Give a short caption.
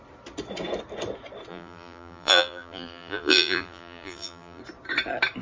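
Handling of a glazed ceramic cat-pumpkin jar.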